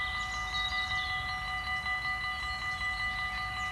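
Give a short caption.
Level-crossing warning bells ringing steadily, a bright chiming tone that holds throughout while the barriers are down, warning that a train is coming.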